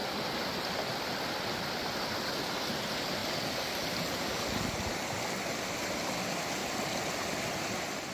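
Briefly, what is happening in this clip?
Creek water running over boulders and through small riffles.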